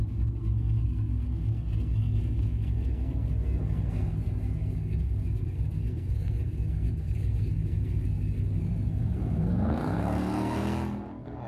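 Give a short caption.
A car engine idling with a steady low drone.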